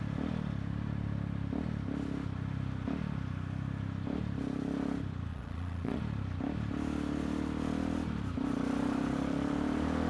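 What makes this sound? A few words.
motorcycle engine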